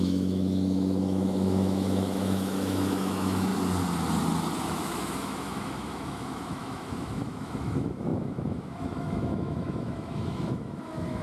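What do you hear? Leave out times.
Fire ladder truck's diesel engine pulling out and driving close past.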